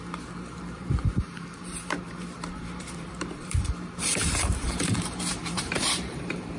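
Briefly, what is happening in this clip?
Handling noise from hands and needle-nose pliers working a new plastic purge pump bulb into the carburettor housing of an Echo CS-305 chainsaw.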